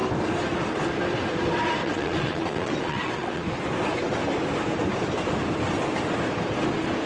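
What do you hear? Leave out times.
Brill Model 75 railcar running along the line, heard from an open side window: steady rolling noise with a low drone, and wheels clicking now and then over rail joints.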